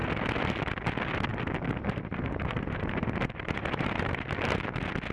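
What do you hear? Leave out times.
A motorcycle riding steadily at road speed, heard from the bike itself: a continuous rush of wind over the microphone blended with engine and road noise.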